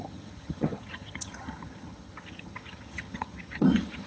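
A man sipping beer from a glass and swallowing: quiet mouth and swallowing sounds, with a brief louder one about a second in and another just before the end.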